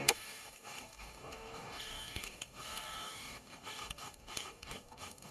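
A screwdriver working the terminal screws of a three-phase circuit breaker: small metallic clicks and scrapes, with one sharp click near the start. Two short pitched calls sound in the background in the middle.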